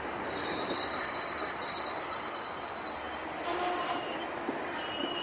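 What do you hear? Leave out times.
Amtrak Amfleet passenger coaches rolling past at speed: a steady rush of steel wheels on rail, with thin, high-pitched wheel squeals coming and going over it.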